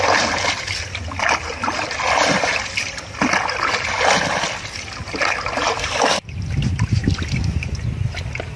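Water splashing and sloshing as a plastic bucket scoops and throws muddy canal water, in surges about once a second. The sound cuts off suddenly about two-thirds of the way in, giving way to a low rumble with faint clicks.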